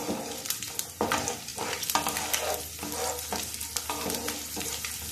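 Garlic cloves sizzling in hot oil in a nonstick frying pan, stirred with a wooden spatula that scrapes and taps against the pan in quick, irregular clicks.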